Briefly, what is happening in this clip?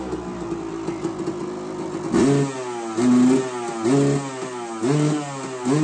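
Yamaha YZ250 single-cylinder two-stroke dirt-bike engine running steadily.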